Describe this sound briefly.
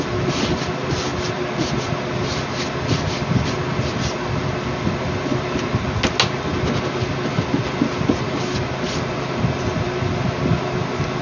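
Permanent ink pad dabbed and rubbed over a painted chipboard box: a run of soft, irregular taps and scuffs.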